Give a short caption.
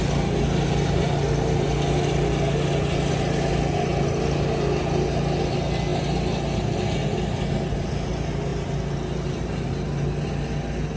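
A small engine running steadily at a constant speed, its pitch unchanging throughout.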